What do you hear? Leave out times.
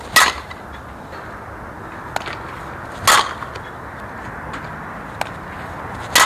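A softball bat hitting pitched balls.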